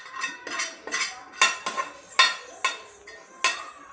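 A metal spoon scraping and knocking against a kadai as fried rice is tipped out into a steel mixer-grinder jar: a quick run of sharp metallic clinks, about three a second, each ringing briefly.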